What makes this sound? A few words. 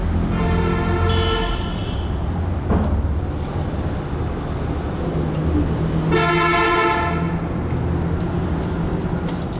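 vehicle horn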